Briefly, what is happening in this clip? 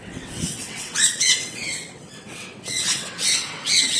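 A flock of sun conures giving many short, shrill squawks and chirps at irregular intervals as they feed together.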